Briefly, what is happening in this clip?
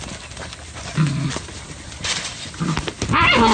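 German Shepherd puppies vocalising as they play.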